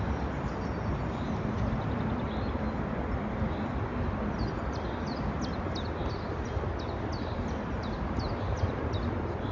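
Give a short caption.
Steady outdoor background noise.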